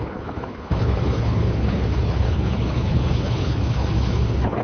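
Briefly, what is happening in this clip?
Vehicle on the move: steady road and wind noise with a heavy low rumble.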